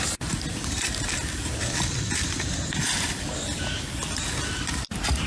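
A small curved hand blade scraping and digging in soil and dry leaf litter to unearth wild mushrooms, with scattered crackles and light knocks over a low steady rumble. The sound cuts out for an instant twice.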